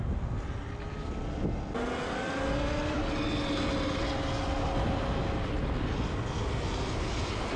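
Wind rushing over the microphone and road noise while riding an electric dirt bike in traffic. From about one and a half seconds in, a faint motor whine rises slowly in pitch.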